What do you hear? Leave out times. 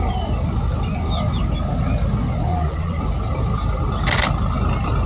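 Insects droning steadily outdoors, with a constant low rumble underneath and faint bird chirps.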